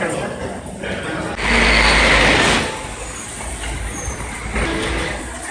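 Busy bus-station ambience: a crowd's chatter and footsteps echoing in a passage, with a loud rushing noise about one and a half seconds in that lasts about a second.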